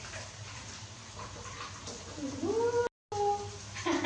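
A young macaque cries out once, a short rising whimper past halfway that breaks off abruptly, followed by a brief second note; the first half is quiet.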